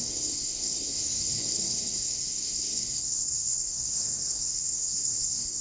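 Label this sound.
cicada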